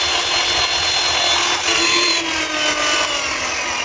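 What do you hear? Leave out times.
Two-beater electric hand mixer whisking egg whites in a glass bowl, its motor whirring steadily as the whites go from liquid to stiff foam.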